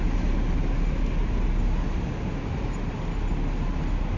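Steady street traffic noise with a low rumble, from road traffic and a double-decker bus at a city bus stop.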